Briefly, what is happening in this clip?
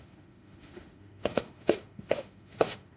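Steel spoon knocking and scraping against a stainless steel bowl while stirring a thick, damp flour-and-spice coating through baby corn pieces.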